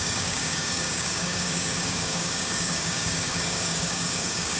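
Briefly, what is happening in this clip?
Large crankshaft grinding machine running with a Clark TCVC 20 crankshaft turning in it: a steady hissing whir over a low hum, with one thin steady tone.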